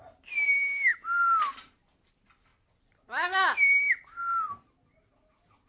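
Amazon parrot whistling a two-note phrase, a held high note that drops to a lower one, twice. The second time it comes straight after a short rising-and-falling squawk.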